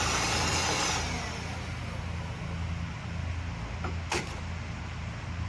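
Steady low mechanical hum with a slow pulse. A broad hiss fades out about a second in, and there is one sharp click about four seconds in.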